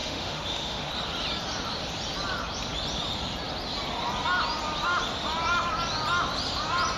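Woodland birdsong: many small birds chirping high-pitched throughout. From about three and a half seconds in, a louder, lower-pitched bird call repeats about every half second, over a steady low background rumble.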